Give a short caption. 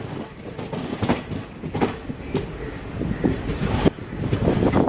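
Wheels of an Indian Railways express train's coaches running over points and rail joints, an ongoing clatter with irregular knocks, heard from the open doorway of a moving coach.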